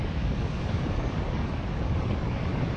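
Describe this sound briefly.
Motorcycle engine running under way, with wind rushing past.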